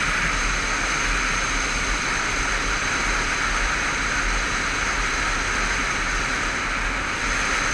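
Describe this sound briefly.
Steady wind rush over a helmet-mounted camera on a motorcycle riding at road speed.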